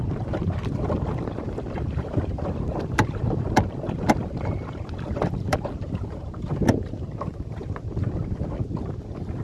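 Wind rumbling on the microphone and water washing against a small plywood mini boat under way. About five sharp knocks come between three and six and a half seconds in.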